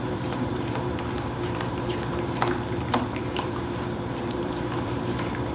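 Homemade cream of mushroom sauce simmering in a pan on a gas burner turned down low, with a steady bubbling and a few sharp pops or clicks, the loudest about two and a half seconds in. A steady low hum runs underneath.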